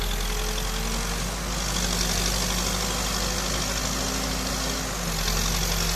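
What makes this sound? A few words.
backhoe loader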